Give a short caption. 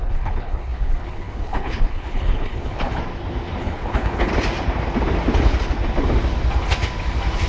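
Toyama Chiho Railway 14760-series electric train approaching and passing close by. Its wheels click over the rail joints most densely as it goes past, with a steady motor hum under the clicking that lingers as it moves away.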